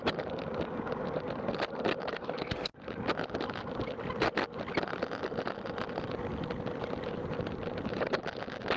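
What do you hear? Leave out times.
Wind rushing over an action camera's microphone on the move, crackling and buffeting, with a steady hum underneath.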